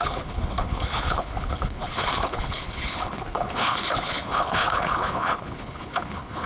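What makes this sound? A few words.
water splashing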